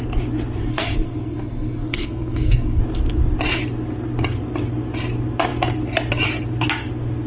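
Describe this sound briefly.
Two steel spatulas chopping and scraping frozen ice cream on a stainless steel cold plate: irregular sharp metal clicks, taps and scrapes, with a short ringing clink now and then, over a steady low hum.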